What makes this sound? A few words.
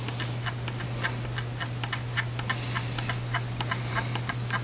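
ticking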